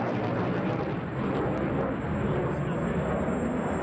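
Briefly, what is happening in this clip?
Loud, continuous jet noise from a JF-17 Thunder fighter's Klimov RD-93 afterburning turbofan as it flies display maneuvers overhead. The level stays steady apart from small dips.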